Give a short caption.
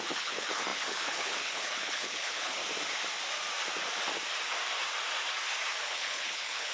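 Steady rush of Pinaisara Falls, Okinawa's tallest waterfall, pouring into its plunge pool.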